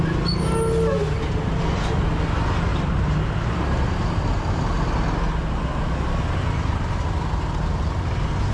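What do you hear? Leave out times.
Steady wind and road noise from a motorcycle ride in traffic, picked up by a camera tucked into the rider's shirt, with engine rumble and surrounding vehicles underneath.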